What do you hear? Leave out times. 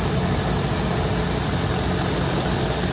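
Pressure washer running steadily at a constant loud level while concrete is being cleaned.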